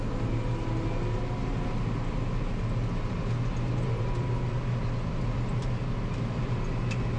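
John Deere 9560 STS combine running steadily while harvesting, heard from inside the cab: a loud even drone of engine and threshing machinery with a low hum and a thin steady whine above it.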